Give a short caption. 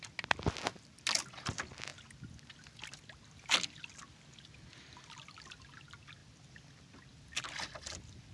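Small fishing boat on the water: a steady low rumble, with scattered knocks and clicks as fish and tackle are handled on the wooden deck.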